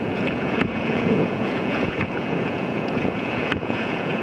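Rushing whitewater rapids splashing around an inflatable raft, with wind buffeting the microphone. Two sharp knocks, about a second in and near the end.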